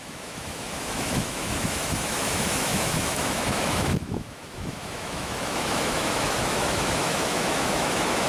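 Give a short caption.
Heavy storm surf breaking and washing over rocks, a continuous rushing roar of water with strong wind buffeting the microphone.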